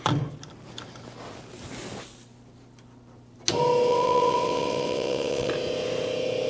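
A few handling knocks, then, about three and a half seconds in, a welding positioner turntable's electric drive is switched on and runs with a steady hum, a higher whine fading out after a second or so.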